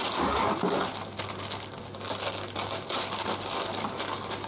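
Clear plastic packaging bag crinkling as it is handled and cut open with scissors. The rustle is densest in the first second, then comes as scattered fainter crackles.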